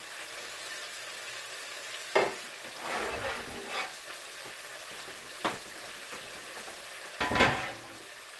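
Steady sizzling of food frying in a pan, with a few separate knocks and clatters from kitchen handling; the loudest knock comes about seven seconds in.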